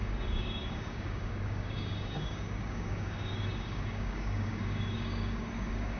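Steady low electrical or machinery hum of a supermarket interior, with a faint short high-pitched squeak repeating a little more often than once a second.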